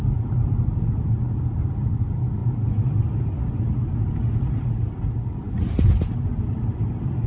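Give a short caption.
Steady low rumble of a car on the move, engine and tyre noise heard from inside the cabin, with a few brief clicks or knocks scattered through it.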